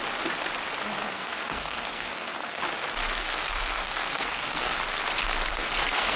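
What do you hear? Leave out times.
Rain falling.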